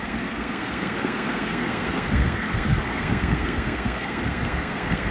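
Water pouring steadily from a concrete outlet into a shallow channel, a constant rushing hiss. Uneven low rumbling joins it from about halfway in.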